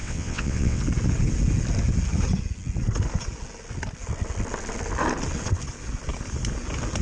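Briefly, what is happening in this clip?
Wind buffeting the microphone and knobby tyres rumbling over a rough dirt-and-grass trail as a Propain Tyee enduro mountain bike descends at speed, with scattered sharp clicks and rattles from the bike jolting over bumps.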